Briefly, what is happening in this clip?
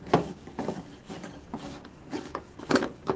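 Irregular clicks, taps and knocks as a metal wall-pack light housing and its glass lens are handled and closed up, a few louder knocks among them.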